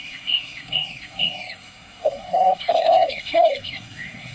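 Several birds calling at once: short arched whistled notes repeat every half second or so, with quick high chirping phrases above them. A fast run of about eight high notes comes about three seconds in.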